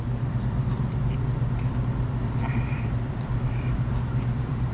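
A steady low hum runs throughout, with a few faint clicks in the first couple of seconds as a ring wrench works at the clutch cross-shaft return spring on a VW transaxle.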